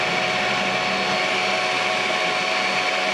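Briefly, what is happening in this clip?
Kenwood electric hand mixer running at a steady speed, its beaters whirring through a frothy mixture in a bowl: an even motor whine.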